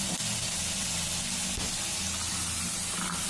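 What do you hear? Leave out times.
Chicken pieces deep-frying in hot oil, a steady sizzle, with a couple of sharp clicks of the wire mesh strainer against the pan.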